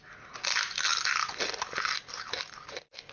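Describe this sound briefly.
Crisp pani puri (golgappa) shells cracking and being crunched and chewed in the mouth.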